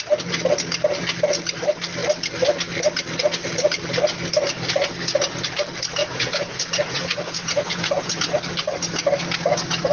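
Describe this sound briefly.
Stationary diesel engine with a large flywheel running with a steady, rhythmic beat, driving a belt-driven grain cleaner.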